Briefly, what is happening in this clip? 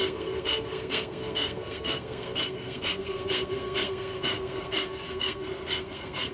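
Breath of fire.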